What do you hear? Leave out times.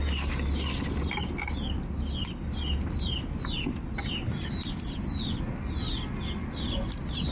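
Small birds chirping.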